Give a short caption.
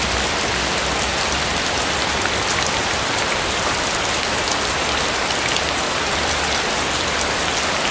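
Steady rainfall: a dense, even patter of raindrops falling on surfaces.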